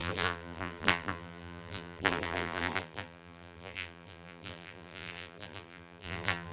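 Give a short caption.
Plastic packaging crinkling and rustling in the hands as a snack pouch is handled and opened, in irregular bursts.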